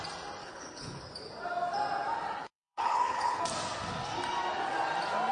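Volleyball being struck during a rally in a sports hall, with players' voices calling, echoing in the hall. The sound drops out for a moment about two and a half seconds in, where the footage cuts from one rally to another.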